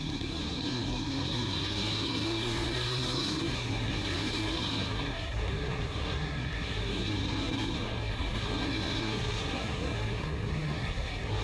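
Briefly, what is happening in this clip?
A small motorcycle's engine under way, its pitch climbing as it pulls through each gear and dropping at each shift, over and over.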